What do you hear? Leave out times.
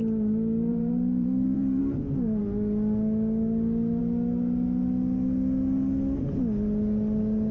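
Honda Civic Si's 2.0-litre four-cylinder engine pulling through the gears, heard from inside the cabin. The engine note climbs steadily and drops back at each upshift.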